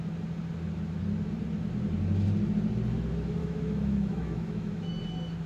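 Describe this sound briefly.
Mitsubishi Fuso Rosa minibus heard from inside the cabin.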